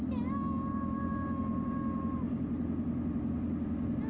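Steady road and engine drone inside a moving car's cabin. A voice holds one long note for about two seconds near the start.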